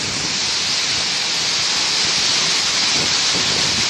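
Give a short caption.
Heavy rain pouring down in a storm driven by strong, gusting wind, a dense steady hiss with irregular low rumbling buffets of wind on the microphone.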